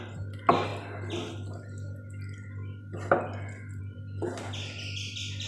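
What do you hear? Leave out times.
A metal spatula stirring and scraping pasta and chicken in a nonstick pan, with three sharp clacks against the pan.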